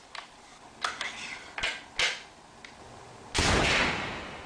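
A single sharp gunshot bang about three and a half seconds in, dying away over about a second. A few softer clicks come before it.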